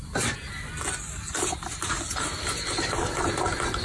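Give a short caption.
A stick stirring paint in a plastic cup, clicking rapidly against the sides in several quick runs.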